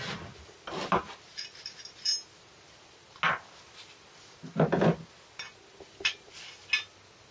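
Steel gear selector fork and shaft of a Land Rover Series 3 gearbox clinking and knocking against the gearbox casing as they are handled and fitted. The sound comes as a string of separate metal knocks, the loudest about half a second in and about four and a half seconds in.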